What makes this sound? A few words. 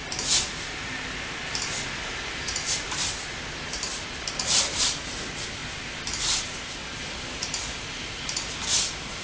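computer mouse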